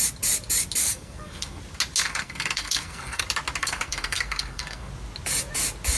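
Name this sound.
spray can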